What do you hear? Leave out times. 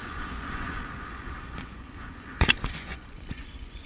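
Road bike coasting downhill on tarmac, heard from a camera carried by the rider: a steady rumble of tyres and wind on the microphone.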